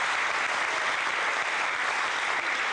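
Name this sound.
audience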